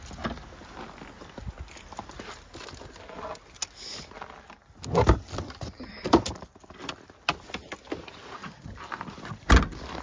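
Gear being handled in the open rear hatch of an SUV: rustling and small clicks, with several sharp knocks as a pair of wooden-framed snowshoes is taken out. The loudest knocks come about halfway through and again near the end.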